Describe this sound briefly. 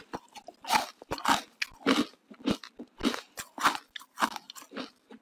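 Close-miked biting and chewing of a hard piece of coloured ice: sharp, cracking crunches in quick clusters, with brief pauses between bites.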